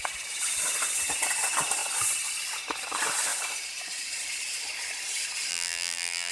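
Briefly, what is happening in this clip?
A steady, high-pitched chorus of insects chirring in the surrounding forest.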